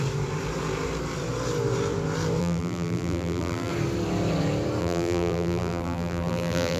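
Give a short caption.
A field of dirt modified race cars at racing speed, their engines running hard and rising and falling in pitch as they come through the turn and accelerate away.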